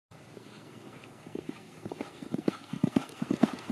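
Hoofbeats of two ridden horses galloping over grass, a quick uneven rhythm of dull thuds that grows steadily louder as they approach.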